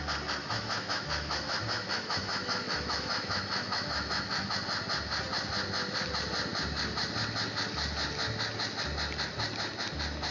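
Steam exhaust chuffs from the sound decoder of a Blackstone HOn3 model steam locomotive, a steady hissing beat of about five chuffs a second.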